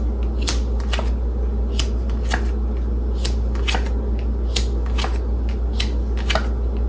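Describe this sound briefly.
A deck of reading cards being shuffled by hand.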